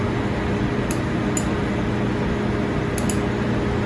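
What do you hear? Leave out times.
Computer mouse buttons clicking: about ten short, sharp clicks, several in quick pairs, over a low steady hum.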